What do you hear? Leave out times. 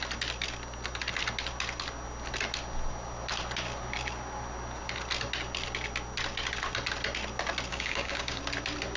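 Computer keyboard being typed on: irregular runs of keystrokes with short pauses between them.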